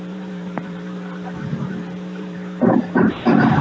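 A steady, low electrical hum with a few even overtones, with one small click about a second in; a voice comes in near the end.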